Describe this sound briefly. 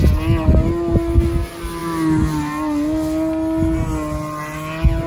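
Control-line stunt model plane's motor running, a steady drone whose pitch wavers up and down slightly as the plane circles and maneuvers.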